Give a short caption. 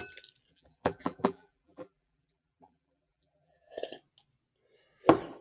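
Eating noodles from a dish: a utensil clicking and clinking against the dish many times, with chewing in between.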